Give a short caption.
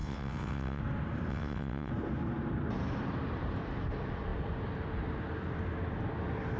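Steady low rumbling noise of wind buffeting the microphone.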